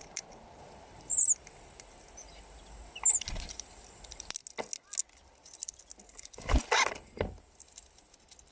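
Hawfinch at a feeder: two short, very high calls in the first half, scattered small clicks and taps, and a brief louder rustling scuffle about three-quarters of the way through.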